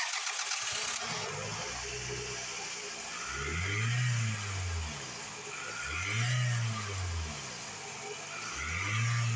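2003 Toyota RAV4's 2.0-litre VVT-i four-cylinder engine catching and starting, settling to an idle, then revved up and let back down three times, each rev a few seconds apart.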